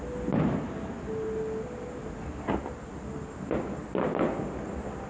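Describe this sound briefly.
Aerial fireworks shells bursting: five sharp bangs.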